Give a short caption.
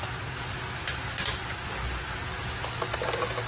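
Small plastic clicks and taps from miniature toy kitchen pieces being handled.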